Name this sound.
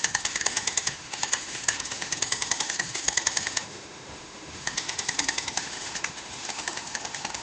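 whisk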